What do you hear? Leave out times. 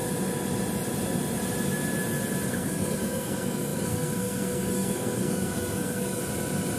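Running chiller air-conditioning unit: a steady machine whir with several steady whining tones over it.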